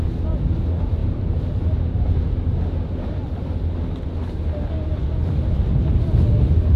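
Wind buffeting the microphone over the steady low drone of a motor launch running alongside rowing eights, with water washing past.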